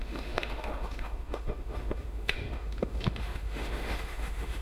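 Close-miked eating sounds: a person chewing and biting soft cream-filled pastry buns with a crumbly crust, giving irregular wet mouth clicks and small crackles. A steady low hum runs underneath.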